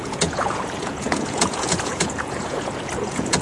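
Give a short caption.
Kayak paddling on calm water: irregular splashes and drips from the paddle blades, over a steady wash of water along the hull.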